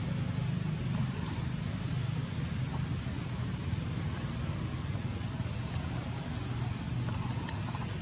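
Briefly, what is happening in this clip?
Steady outdoor ambience: a constant low rumble like a running engine, under a continuous high-pitched insect drone, likely cicadas or crickets.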